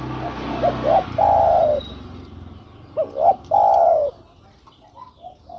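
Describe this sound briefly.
Spotted dove (tekukur) cooing its advertising call, the male's call to a female.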